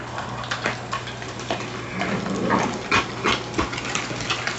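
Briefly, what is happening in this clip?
Dogs and puppies gnawing on bully-slice chews: faint scattered clicks and crunches of teeth on the hard chews, with a few short dog whimpers.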